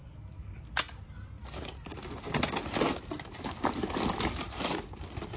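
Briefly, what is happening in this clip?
Hands rummaging through a cardboard box of scrap phone parts.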